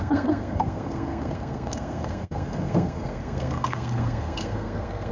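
Cockscomb flower tea poured from a small glass bottle into a plastic cup of ice, a faint trickle of liquid with a few light clicks.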